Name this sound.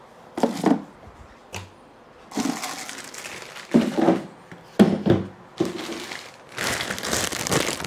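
plastic bag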